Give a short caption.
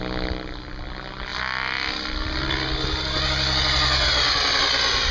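Radio-controlled Mikado Logo 600 SE electric helicopter flying past.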